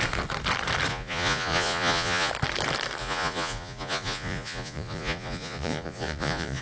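Clear plastic zip-top bag crinkling as it is handled, a continuous rustling crackle of many small clicks.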